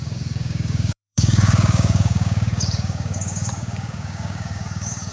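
A motor engine running steadily, with a low pulsing hum that cuts out for a moment about a second in and comes back louder. Short high chirps recur over it.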